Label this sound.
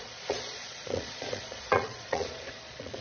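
frying food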